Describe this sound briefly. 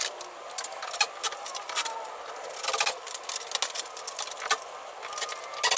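Metal cabinet suspension rail and hand tools being handled while the rail is positioned on the wall: scattered light clicks and metallic rattles.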